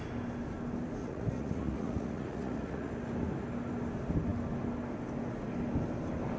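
City street noise: a constant low rumble of traffic with a low hum running through it and a few short thumps.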